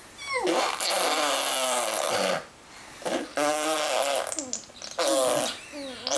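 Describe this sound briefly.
Ten-month-old baby vocalizing in four loud, drawn-out bursts of wavering, breathy babbling.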